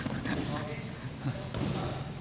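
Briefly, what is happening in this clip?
A few dull thuds of gymnasts landing on padded crash mats and the gym floor.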